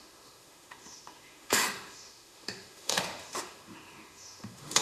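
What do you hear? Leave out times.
Broad kitchen knife knocking on a thick wooden chopping block.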